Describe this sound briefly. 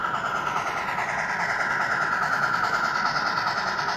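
HOn3 model train running along the layout with a steady rolling noise, led by a Blackstone C-19 steam locomotive pulling freight cars and a combine.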